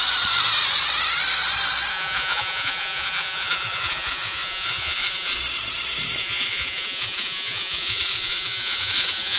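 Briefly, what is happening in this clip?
Small electric drive motor and gears of a homemade RC model tractor whirring and whining while pulling a leveller through sand, the pitch wavering with the load.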